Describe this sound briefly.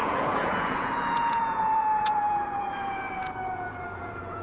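A fire truck's siren passing close by.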